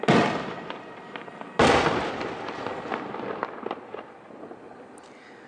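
Two firework bursts about a second and a half apart, each a sudden bang followed by a long fading echo, with a few faint pops later on.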